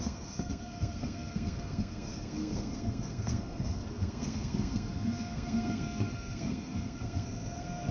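DB ICE 3 (class 406) electric multiple unit rolling past on its way out of the station: a steady rumble of wheels on rails with a steady high whine and a few sharp clicks.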